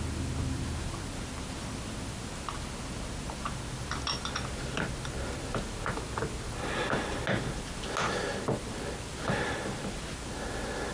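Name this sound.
watch tools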